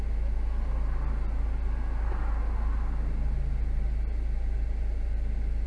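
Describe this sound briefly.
Steady low rumble inside a stopped car's cabin.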